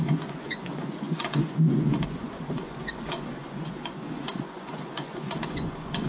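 Standardbred horse and training cart on a dirt track: irregular dull thuds of hooves and wheels, with the cart's metal frame, chains and harness rattling and clicking.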